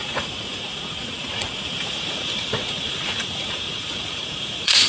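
Steady high-pitched chorus of insects, with faint scattered ticks and one sharp snap near the end.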